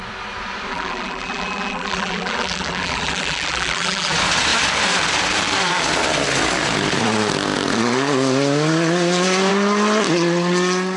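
Hyundai i20 rally car's turbocharged four-cylinder engine at full throttle, growing louder as the car closes in. Its note falls as the car passes, then climbs as it accelerates away, with an upshift near the end.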